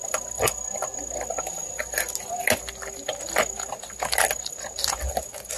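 Jindo puppy licking and mouthing a person's hand, making soft wet smacking sounds with scattered sharp clicks, the loudest about two and a half and three and a half seconds in.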